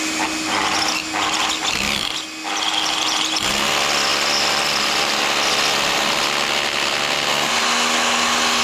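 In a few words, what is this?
hammer drill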